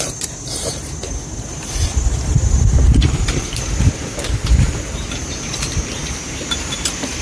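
Insects trilling in a steady, high, even tone, with a low rumble swelling about two to three seconds in and a few light clicks of chopsticks against bowls.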